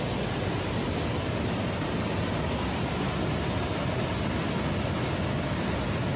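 Steady rush of water from a small creek waterfall cascading over granite boulders into a rock pool, growing louder near the end.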